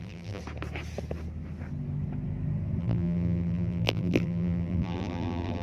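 Daewoo 7 kg washing machine humming after spin is selected, a low steady hum that builds and then cuts off about five seconds in, with two light clicks just before, followed by a faint hiss. It is the fault under test: the machine hums but the belt and drum do not turn.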